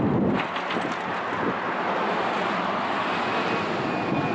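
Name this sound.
semi-truck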